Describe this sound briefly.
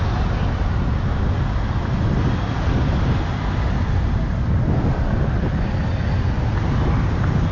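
Street ambience: steady road traffic noise from passing vehicles, with faint voices in the background.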